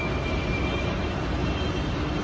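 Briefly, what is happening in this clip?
Large engine lathe running with a big steel shaft held in its four-jaw chuck: a steady mechanical drone with a faint whine above it.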